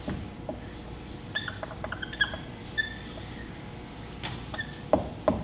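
Marker squeaking on a whiteboard as letters are drawn: a series of short, high squeaks, then a few sharper, louder strokes near the end.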